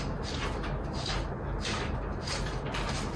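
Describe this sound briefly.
Paper banknotes, fake ₹2000 notes, being peeled one by one off a wad and dropped: a string of short, faint, crisp paper rustles at irregular intervals.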